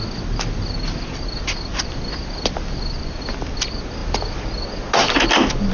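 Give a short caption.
Crickets chirping steadily in the night air.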